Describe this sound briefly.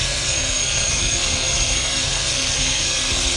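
Angle grinder running steadily at full speed, its high whine holding one pitch, while a plastic stair-nosing trim piece is ground to shape against the disc.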